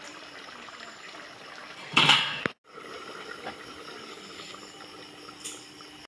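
Stew simmering in a wok with a steady bubbling hiss. About two seconds in, a loud half-second clatter as a glass pot lid goes onto the pan, and a light click near the end.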